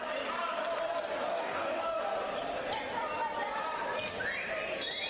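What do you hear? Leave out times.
Futsal match in a large sports hall: players and spectators shouting and talking over one another, echoing.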